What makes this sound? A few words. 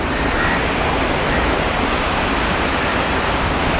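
river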